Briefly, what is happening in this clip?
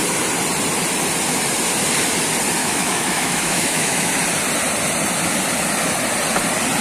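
Mountain stream rushing over rocks and spilling down a small waterfall, a steady roar of water that grows louder as it goes.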